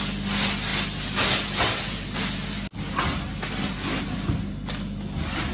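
Thin plastic bag and loose plastic packaging film rustling and crinkling as they are handled and gathered up, in irregular crackly bursts.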